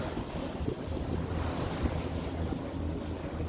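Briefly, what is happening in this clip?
Lake passenger ferry under way: a steady low engine hum under the rush of water along the hull, with wind buffeting the microphone.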